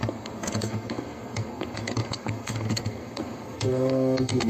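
Typing on a computer keyboard: irregular keystroke clicks as a line of code is entered. A short pitched hum sounds under the keystrokes for about a second near the end.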